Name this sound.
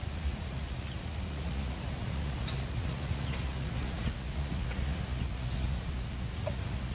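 outdoor ambience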